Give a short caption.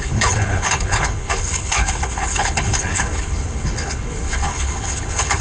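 Irregular light metallic clicks and taps from small brake parts being handled and fitted at a van's rear wheel hub.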